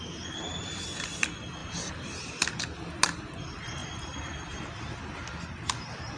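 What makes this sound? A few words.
selfie stick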